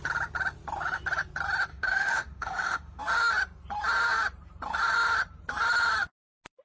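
White-breasted waterhen (ruak-ruak) lure call: a loud run of repeated harsh notes, short and quick at first, then longer and slower, that stops abruptly about five and a half seconds in.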